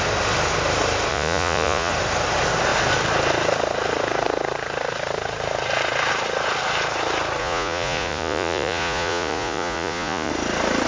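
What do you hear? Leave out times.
Airbus EC135 twin-turbine rescue helicopter with Fenestron tail rotor running on the ground at flight power, its turbines and main rotor making a steady sound with an even rotor beat.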